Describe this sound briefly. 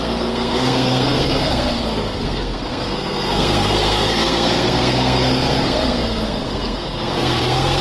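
Belarus MTZ 892.2 tractor's four-cylinder turbodiesel (TKP 6 turbocharger), heard from inside the cab.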